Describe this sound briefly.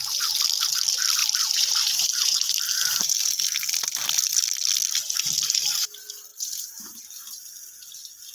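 Water running from a tap onto produce in a plastic colander, splashing as it is rinsed.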